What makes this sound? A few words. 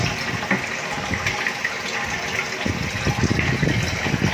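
aquarium filter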